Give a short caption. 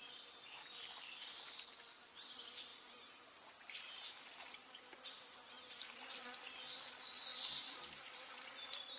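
Chorus of rainforest insects keeping up a steady, high shrill drone.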